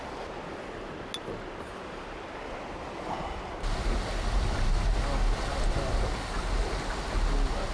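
Rushing river water with wind buffeting the microphone, growing much louder and rumbling from about three and a half seconds in. A single sharp click about a second in.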